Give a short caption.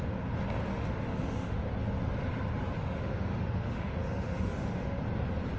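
Steady low engine drone of a ship under way, with a faint steady tone above it and a wash of noise.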